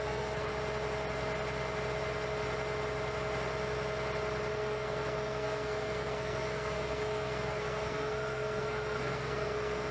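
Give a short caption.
Cummins ISC diesel engine of a bucket truck running with the hydraulics engaged, giving a steady whine.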